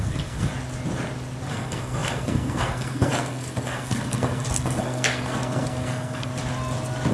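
Hoofbeats of a horse loping on a soft dirt arena floor, over a steady low hum.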